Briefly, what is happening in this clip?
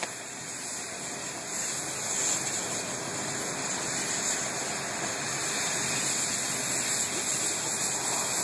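Steel water tower being cut apart with a cutting torch: a steady hiss over a faint low engine hum.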